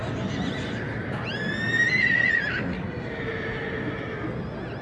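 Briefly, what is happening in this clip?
Horses whinnying several times over steady crowd chatter.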